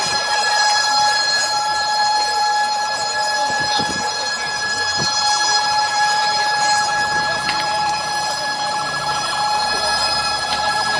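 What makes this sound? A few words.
siren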